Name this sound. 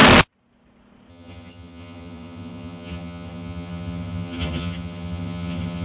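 garbage truck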